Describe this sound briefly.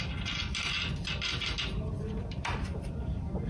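Many light, irregular clicks and knocks of wooden dowel pegs being handled and set into the slotted plywood cross bar of a vertical warping mill, over a steady low rumble.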